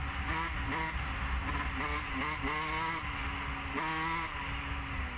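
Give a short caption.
Dirt bike engine heard from the rider's helmet camera, revving up through the gears.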